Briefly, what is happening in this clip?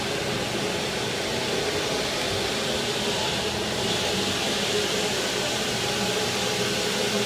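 Steady machine drone: a constant hum with a hiss over it, as from a running vacuum blower or air-handling unit.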